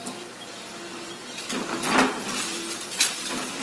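Doosan tracked excavator's diesel engine running while its bucket tears into a brick and concrete building. Rubble clatters down about two seconds in and again just after three seconds in; these are the loudest moments.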